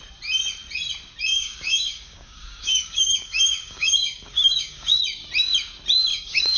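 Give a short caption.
Birds chirping.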